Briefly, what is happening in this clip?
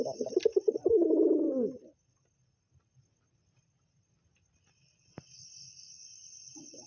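Domestic pigeons cooing, several birds overlapping in long wavering bouts.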